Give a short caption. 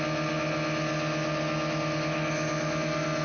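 Twin Yamaha 40 hp outboard motors running flat out at a steady pitch, over the rush of the spraying wake.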